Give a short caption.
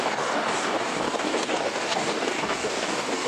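Steady rushing noise of a Montreux Oberland Bernois (MOB) train running along the track, heard from inside the carriage, with faint ticks from the rails.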